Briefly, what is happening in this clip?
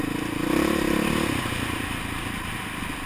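Honda CRF450R single-cylinder four-stroke dirt bike engine under way on a trail, revving up and easing off again and again, with wind on the microphone. A few sharp knocks from the ride stand out above the engine.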